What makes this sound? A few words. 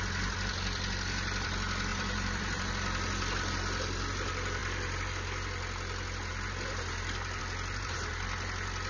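bulldozer engine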